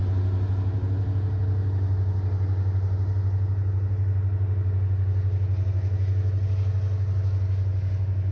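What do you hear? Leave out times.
Diesel locomotives G523 and XR559 hauling a grain train past, their engines giving a deep, steady note under power. The train's grain hopper wagons roll by behind them.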